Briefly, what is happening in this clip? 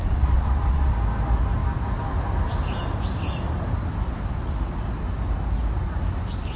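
Steady, high-pitched insect chorus over a low rumble of distant traffic. Brief vehicle horn toots and a few short bird chirps come through now and then.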